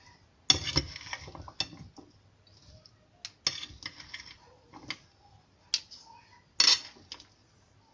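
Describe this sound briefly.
A metal spoon and fork tossing salad in a ceramic bowl: irregular clinks and scrapes of the utensils against the bowl over the rustle of lettuce and chopped vegetables.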